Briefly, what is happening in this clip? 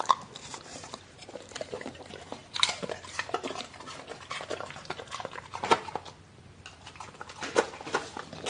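Dog chewing on a chew, irregular crunching, clicking bites at an uneven pace.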